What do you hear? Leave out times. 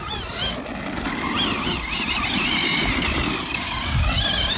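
Brushless electric motor of a 1/10 RC monster truck whining.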